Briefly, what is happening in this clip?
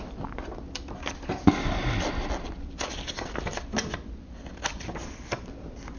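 Scissors snipping and paper being handled: a run of small clicks and rustles.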